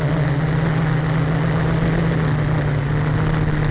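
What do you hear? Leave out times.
Small electric quadcopter's four motors and propellers droning steadily in flight, the pitch wavering slightly as the throttle changes, with a faint steady high whine above it.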